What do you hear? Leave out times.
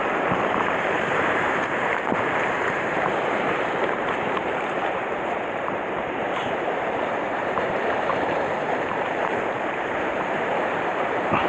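Sea surf washing and surging against the rocks below, a steady rushing noise.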